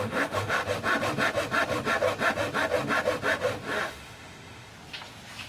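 Small hand saw cutting through the trunk of a kimeng (Ficus microcarpa) bonsai in quick, even back-and-forth strokes, about six a second, stopping about three and a half seconds in as the trunk is cut through. A couple of faint clicks follow.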